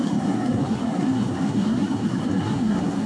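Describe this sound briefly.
8 HP Briggs & Stratton single-cylinder engine running steadily at a constant speed, driving a homemade rail cart along the track.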